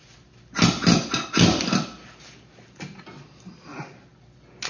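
Metal hand tools clanking and knocking against the engine as a wrench and socket are fitted onto the distributor drive gear nuts: two loud bursts of clatter about a second in, then a few lighter knocks.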